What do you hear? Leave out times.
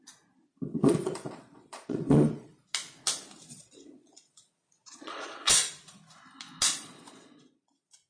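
Hard plastic Rubik's Clock parts being handled and set down on a plastic board: irregular sharp clicks and short clatters with quiet pauses between them.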